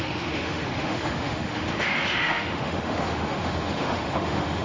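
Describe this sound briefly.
Automatic chicken feet peeling line running: the stainless-steel roller peeler, mesh conveyor and gear motor make a steady mechanical rattle and rumble.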